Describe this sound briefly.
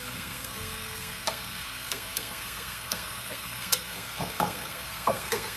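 Metal tongs clinking against a stainless steel skillet and a glass bowl as marinated chicken drumsticks are moved into the pan.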